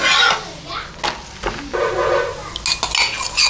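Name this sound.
egg whisking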